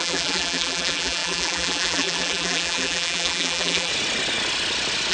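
Boeing Stearman biplane's radial engine running steadily at full throttle during the takeoff roll.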